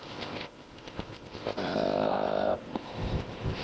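Boston terrier making a rough, snorty grunt about a second long, a couple of seconds in, and starting another near the end, as it mouths a toy.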